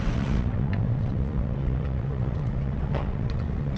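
Steady low workshop rumble with a few light metallic clicks from a socket tool working on the rear stabilizer link. A hiss cuts off about half a second in.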